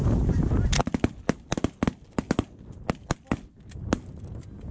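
A rapid volley of shotgun blasts from several hunters, more than a dozen shots in about three seconds, starting about a second in. The shots are fired at a flock of geese passing low overhead. Wind buffets the microphone before the shooting starts.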